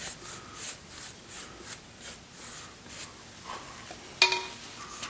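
Paintbrush scrubbing a thin black paint wash onto a PlastiDip-coated shield, a soft dry rubbing in short strokes of about three a second. A single sharp clink with a brief ring comes about four and a half seconds in.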